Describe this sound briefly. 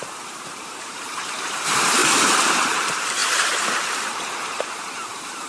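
Sea waves washing onto a shore.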